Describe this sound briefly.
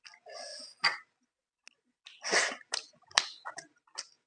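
A person eating roti with chicken curry by hand: wet chewing and lip-smacking heard as many short clicks and smacks.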